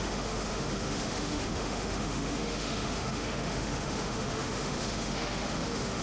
berlin, hermannplatz: warenhaus, imbiss - the city, the country & me: snack bar at karstadt department store
the city, the country & me: june 3, 2008
Berlin, Germany, 15 June 2008